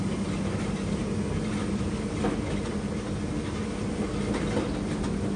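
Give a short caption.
Mercedes-Benz OM 906 LA inline-six diesel of a Mercedes-Benz O500U city bus, heard from inside the cabin near the rear-mounted engine, running under way with its pitch stepping up and down as it goes.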